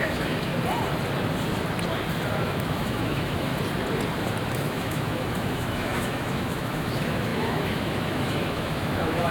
Soundscapes > Urban
Cardiff - 12 - Womanby St 02
cardiff, citycentre